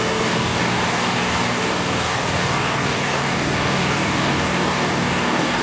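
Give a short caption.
Richpeace 12-head flat embroidery machine running, a steady mechanical hum with the fast, even beat of its needle heads stitching.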